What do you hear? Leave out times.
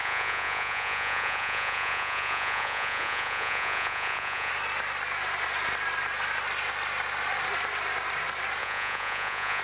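Theatre audience applauding loudly and steadily, with a low electrical hum underneath.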